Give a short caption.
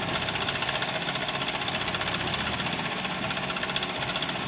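JCB backhoe loader's diesel engine running steadily under load while the backhoe digs gravel.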